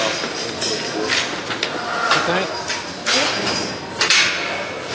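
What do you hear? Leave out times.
Indistinct voices in a large, echoing livestock barn, with several sharp clanks of feed buckets and steel pen panels.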